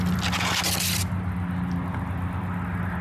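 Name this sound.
vinyl stencil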